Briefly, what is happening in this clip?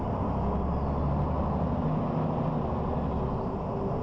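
MAN SL 202 city bus heard from inside the passenger cabin while driving, its engine running steadily along with road noise. The low engine note steps in pitch several times.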